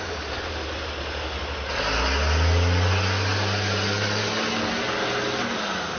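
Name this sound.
bus engine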